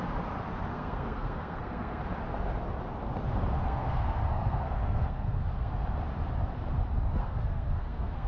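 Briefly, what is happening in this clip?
Street traffic on a city avenue.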